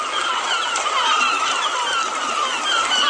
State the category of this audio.
Soundscapes > Nature